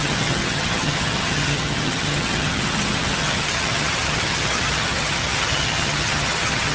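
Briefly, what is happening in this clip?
Steady rain falling.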